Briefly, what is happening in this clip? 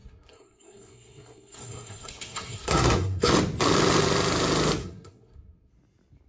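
Cordless impact driver on its lowest setting running a 5 mm hex bit into a caster mounting bolt.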